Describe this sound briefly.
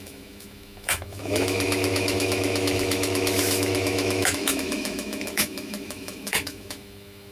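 Rocker switches on a homemade control box click, and a washing machine motor starts with a short rising hum and runs steadily.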